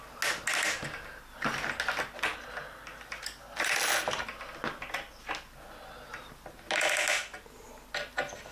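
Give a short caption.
Small metal parts clicking and scraping against an aluminium track-saw guide rail as they are fitted and slid along its slot.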